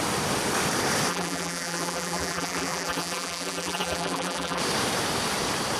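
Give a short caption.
Ocean surf.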